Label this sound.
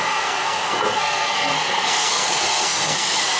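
steam locomotive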